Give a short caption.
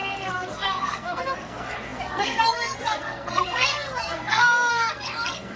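Several children's high-pitched voices calling out and talking excitedly over one another, with a background of room chatter.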